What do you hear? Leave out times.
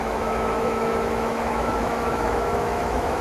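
Meitetsu Inuyama Line electric train running, heard from inside the carriage: a steady rush of running noise with several faint whining tones that slowly rise in pitch.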